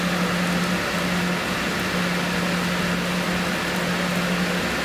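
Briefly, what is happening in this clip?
Shop machinery running steadily, the drill press with its dust collection hooked up.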